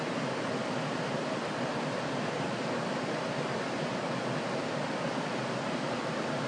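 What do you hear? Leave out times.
Steady rushing of river water.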